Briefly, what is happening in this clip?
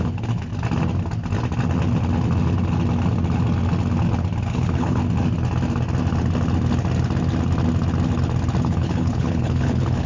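Loud V8 muscle-car engine sound.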